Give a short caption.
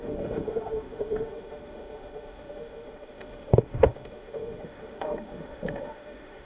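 Scuba regulator breathing heard through the water: a faint hissing inhale.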